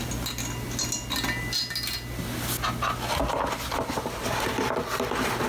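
Light metallic clinks and taps with brief ringing as parts are handled on a Shovelhead cylinder head. About halfway through, a dense run of crinkling and rustling takes over as the paper-and-plastic gasket-set packet is handled.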